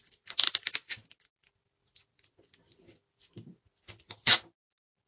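Clear cellophane tape being pulled from its roll and pressed onto folded paper: a quick run of short scratchy noises about half a second in, a few faint ones after, and a louder one a little after four seconds.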